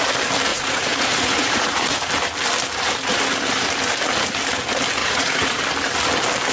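Plastic zip-top bag crinkling and rustling as sliced apples with brown sugar and cinnamon are shaken around inside it. There is a brief low thump near the end.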